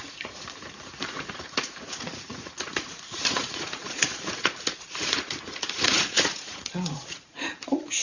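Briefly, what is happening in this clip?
Paper crinkling and rustling on and off as a handmade paper envelope and its contents are handled and opened.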